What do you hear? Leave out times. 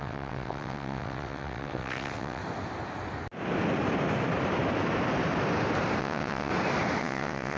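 Sea surf breaking and washing onto the shore.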